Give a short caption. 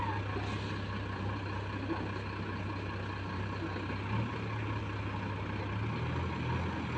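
Heavy diesel engines of a Bharat Benz tipper truck and a JCB backhoe loader running, the engine note rising and falling several times as the machines work.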